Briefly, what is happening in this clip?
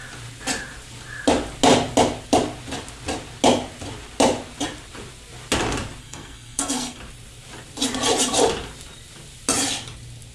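A slotted metal spatula scraping and clanking against an aluminium kadai as egg and drumstick leaves are stir-fried. The strokes come irregularly.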